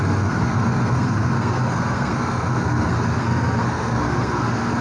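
Chopped onions, chillies and curry leaves frying in oil in a pan, a steady soft sizzle over a low, even hum.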